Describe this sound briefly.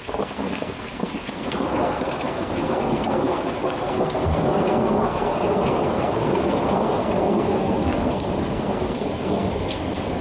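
Heavy rain pouring steadily with rolling thunder.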